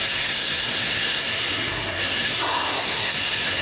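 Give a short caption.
Steady hiss and rumble of a CNC beam punching line running on the factory floor.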